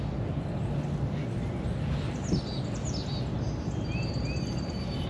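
Songbirds chirping, with short whistled calls and one held thin note from a couple of seconds in, over a steady low background rumble.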